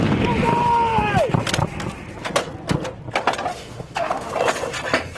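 M777 155 mm towed howitzer firing: the blast comes at the very start and its rumbling echo dies away over about a second and a half, with a shout over it. Then come a string of sharp knocks and clanks as the crew works the gun, with a few more short shouts.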